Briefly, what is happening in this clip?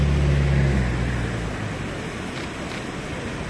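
Red hand-held flares burning with a steady hiss over low crowd murmur.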